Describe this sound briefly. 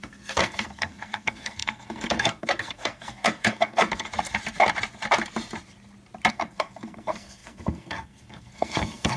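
Plastic housing parts of a Black and Decker HLVA325 cordless pet vacuum being handled and fitted together.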